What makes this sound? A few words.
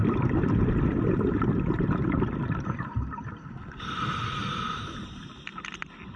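scuba regulator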